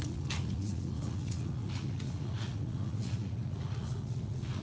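A vehicle engine idling: a steady low rumble, with a few faint clicks over it.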